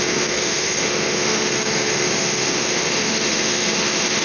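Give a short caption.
Small electric pressure washer running steadily: the pump's constant hum under the hiss of the water jet on stone paving slabs.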